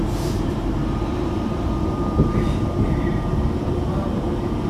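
Class 378 electric multiple unit running between stations, heard from inside the carriage: a steady low rumble of wheels and running gear with a faint steady traction-motor whine, and a single knock about two seconds in.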